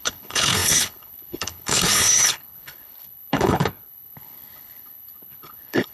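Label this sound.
power drill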